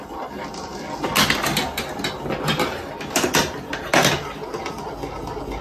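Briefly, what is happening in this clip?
Marbles rolling through a plastic block marble run's tracks and tubes, with three bursts of sharp clacking as they drop down steps and strike the plastic pieces.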